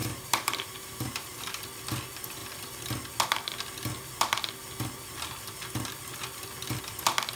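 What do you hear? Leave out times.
Lego Technic Great Ball Contraption module running: its electric motor and gear train hum steadily while small plastic balls and parts clack.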